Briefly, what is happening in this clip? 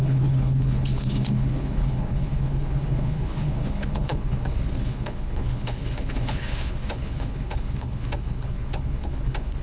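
Car running, heard from inside the cabin.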